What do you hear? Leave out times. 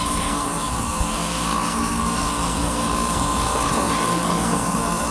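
Small airbrush air compressor humming steadily, with the hiss of air and paint spraying from the airbrush.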